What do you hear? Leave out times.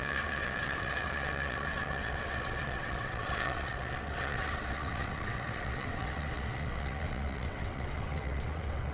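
Ship engines running with a steady low drone, a steady high whine over it.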